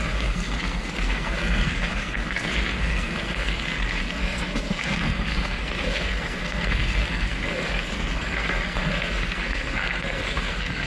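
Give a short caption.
Mountain bike rolling along a dirt forest trail, picked up by a handlebar-mounted action camera: steady wind rumble on the microphone over continuous tyre noise from the dirt and gravel.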